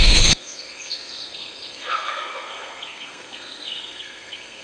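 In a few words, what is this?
turkey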